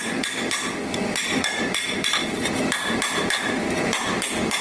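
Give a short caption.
A round-faced hammer beating a red-hot shield boss over a round stake on an anvil: a steady run of sharp metal-on-metal blows, with a steady rushing noise underneath.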